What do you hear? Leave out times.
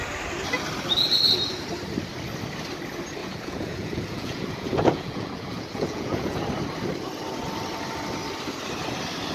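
Street traffic: cars and large tour coaches driving slowly past, with engines running under a steady traffic noise.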